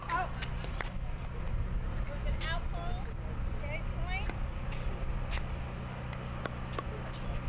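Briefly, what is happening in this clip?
Sharp pops of pickleball paddles striking the plastic ball, coming at irregular intervals through a singles rally. Under them runs a steady low rumble, with faint distant voices now and then.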